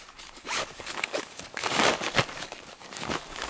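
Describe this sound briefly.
A nylon backpack being handled: a zipper is pulled and the fabric rustles, with uneven short scrapes and rustles as the pack is opened and lifted.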